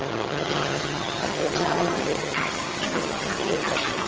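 Kitchen sounds: a steady hiss of oil frying, with short clinks of steel utensils and faint voices in the background. The hiss brightens about one and a half seconds in.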